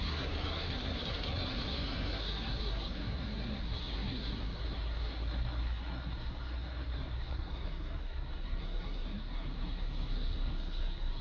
Zhongzheng S. Rd., Rueisuei Township - In the side of the road
Traffic Sound, In the side of the road
Hualien County, Taiwan, 9 October 2014, ~15:00